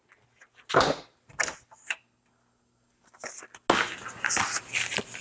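A few short knocks and rustles of grocery packages being handled and put away in a freezer. About three and a half seconds in, a busier, louder run of handling noise begins.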